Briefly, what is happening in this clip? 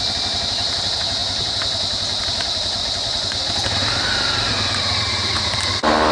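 Vehicle engine idling with a steady low hum, under a steady high hiss.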